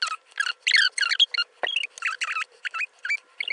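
A rapid run of short high-pitched squeaks and chirps that glide up and down, about four or five a second, with the rise and fall of chattering speech but no low voice in it.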